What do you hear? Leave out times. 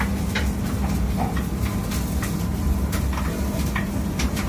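Skewered eel grilling over a charcoal grill: a steady sizzle with many scattered crackles and pops, over a steady low hum.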